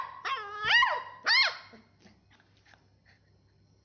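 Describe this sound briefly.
Two-month-old beagle puppy barking: a quick run of about eight high-pitched yapping barks.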